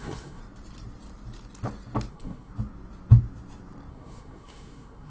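A stack of trading cards being handled and squared up on a table: a series of soft taps and knocks. The loudest comes a little past halfway, and another follows near the end.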